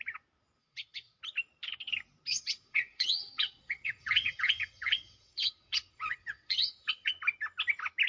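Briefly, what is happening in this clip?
Stripe-throated bulbuls singing: a fast, nearly continuous stream of short, quick chirping and warbling notes.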